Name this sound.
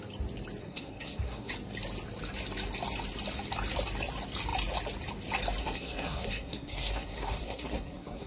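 liquid pouring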